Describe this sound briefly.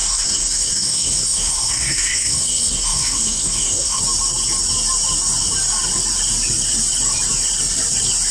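A dense, steady chorus of insects chirring at a high pitch.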